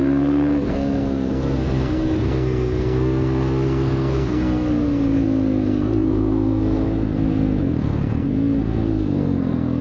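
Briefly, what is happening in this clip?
Supermoto motorcycle engine being ridden hard, revs climbing and dropping over and over as it accelerates, shifts and shuts off for corners.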